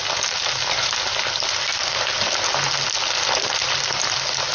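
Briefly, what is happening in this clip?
Rice-batter pakodas deep-frying in medium-hot oil in a pan: a dense sizzle full of small crackles.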